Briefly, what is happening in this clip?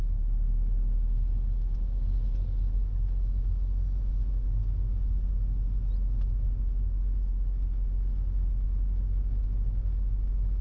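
Peugeot 406 car on the move: a steady low rumble of engine and road noise.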